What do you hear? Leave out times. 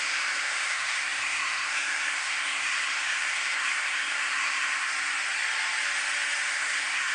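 Electric angle grinder running continuously against the steel tricycle frame: a steady grinding hiss over a constant motor tone.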